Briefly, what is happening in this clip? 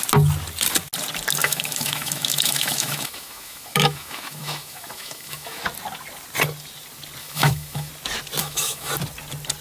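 Kitchen knife cutting through a murrel fish on a wooden chopping board: irregular sharp knocks of the blade against the board, with stretches of scraping.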